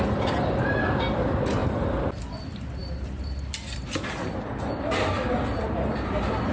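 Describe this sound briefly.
Indistinct voices talking in the background, with a metal ladle stirring and knocking in a large aluminium pot of biryani rice and broth.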